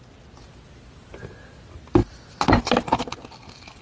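Thick white slime being stretched and folded by hand, giving sticky clicks and pops: a single one about one and a half seconds in, then a quick cluster around two and a half seconds in that thins out.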